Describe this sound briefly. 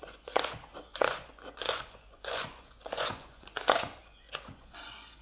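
Chef's knife working red onions on a wooden cutting board: the dry papery skins crackle and tear as they are trimmed and peeled.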